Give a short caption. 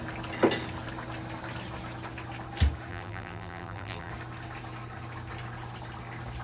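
Water in a pan on an induction hob heating toward the boil: a steady bubbling hiss over a steady low hum.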